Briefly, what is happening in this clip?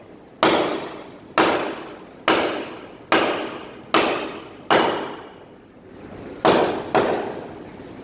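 Wooden mallet striking the back of a froe's steel blade, driving it down into a log stood on end to split it along a crack.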